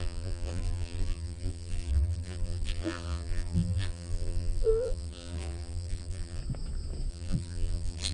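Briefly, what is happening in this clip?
A small child biting and chewing raw cucumber slices.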